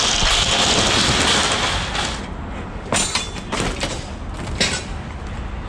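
Loud rustling and scraping of a jacket rubbing against a body-worn action camera's microphone for about two seconds as the wearer climbs. A handful of sharp knocks and steps follow from about three to five seconds in.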